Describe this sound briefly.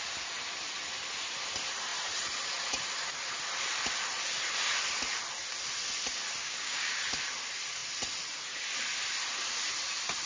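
Raw marinated chicken sizzling in hot oil and fried spice paste in an iron kadai, a steady hiss. A few sharp clicks of the metal spatula against the pan come as it is stirred.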